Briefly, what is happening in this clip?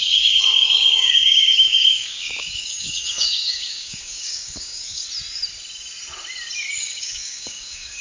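Woodland birdsong from several birds at once.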